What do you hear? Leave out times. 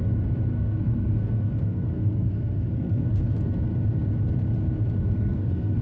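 Boeing 737 cabin noise from a window seat over the wing: the jet engines run at a steady pitch, a low drone with a constant high whine, while the aircraft rolls along the runway. A few faint clicks come through.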